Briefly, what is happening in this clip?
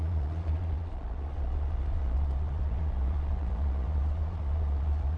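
Motor vehicle engine and city traffic sound.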